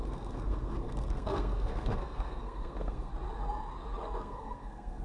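Low steady rumble of a moving vehicle, with two short knocks about one and one and a half seconds in.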